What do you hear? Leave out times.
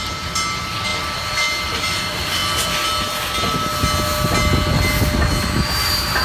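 Union Pacific No. 844 steam locomotive rolling past with a high, steady squeal from the train as it slows.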